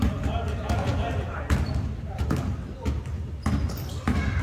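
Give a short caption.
A basketball bouncing again and again on an indoor gym court during a pickup game, with players' voices calling out throughout. The sounds carry in a large hall.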